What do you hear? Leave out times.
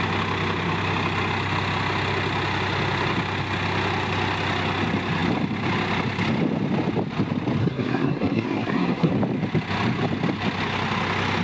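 Sonalika DI-47 RX tractor's diesel engine running steadily while it drags a rotary tiller through flooded paddy mud.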